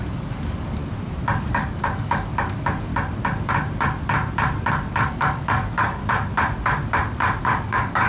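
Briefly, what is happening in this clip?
Bucket drumming.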